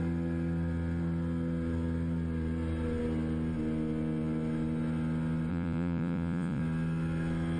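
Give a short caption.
2008 Kawasaki Ninja 250R's parallel-twin engine running hard under way, heard from on board the bike.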